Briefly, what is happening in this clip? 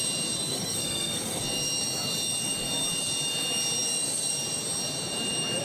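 A parked jet airliner's turbines running with a steady high whine over a low rumble, with indistinct voices of people talking nearby.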